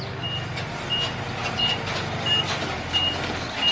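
Dump truck reversing: its reversing alarm gives a short, high beep about three times every two seconds, over the steady low running of its diesel engine.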